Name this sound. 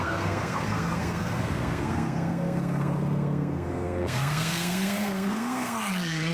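police siren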